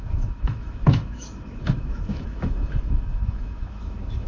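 Several light, irregular knocks and clicks, the loudest about a second in, over a steady low rumble.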